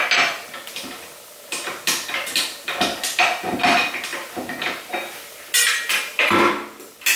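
Metal clinks and knocks of a dough hook being fitted onto a KitchenAid stand mixer and its stainless steel bowl, in irregular handling sounds with a heavier clunk about six and a half seconds in.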